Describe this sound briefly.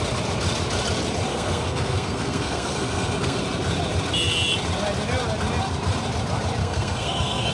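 Traffic-jam noise of truck and car engines running close by, a steady low rumble.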